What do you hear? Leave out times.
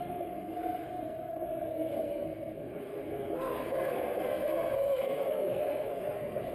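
Indistinct voices of players and spectators echoing in a large ice rink.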